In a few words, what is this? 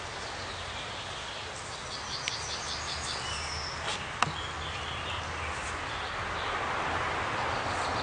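honeybees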